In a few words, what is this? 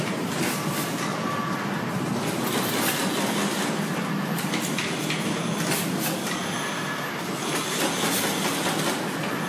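crimping machine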